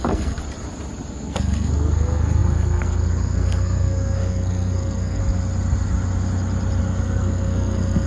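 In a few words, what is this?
motor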